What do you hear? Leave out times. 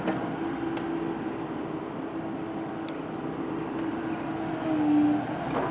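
Mini excavator running while it digs a trench, its engine and hydraulics giving a steady hum with a held tone.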